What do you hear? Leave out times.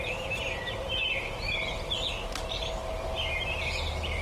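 Several songbirds chirping and singing over one another in a sunrise chorus, quick overlapping phrases throughout, over a steady low hum.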